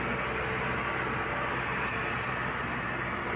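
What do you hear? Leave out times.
Single-drum road roller's diesel engine running loud and steady as the machine works.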